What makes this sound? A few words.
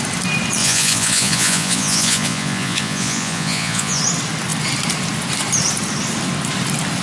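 leaf rustling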